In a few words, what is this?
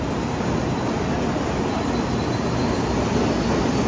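train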